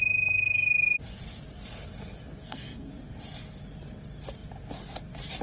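Handheld pipe locator giving a steady high tone that rises slightly in pitch as it picks up the drain camera's sonde through the ground, cutting off abruptly about a second in. Faint ticks and a low hum follow.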